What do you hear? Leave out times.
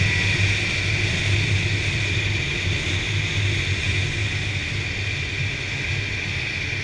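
Polaris Indy snowmobile's two-stroke engine running under way.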